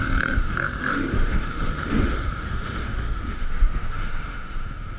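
Dirt bike engine running as the bike rides a rough trail, the revs rising and falling, with wind buffeting the camera microphone.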